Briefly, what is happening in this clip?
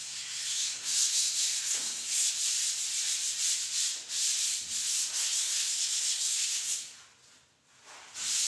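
Sanding of the putty-filled joints on a gypsum-board ceiling, a steady scraping hiss.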